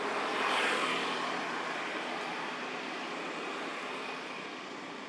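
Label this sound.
road traffic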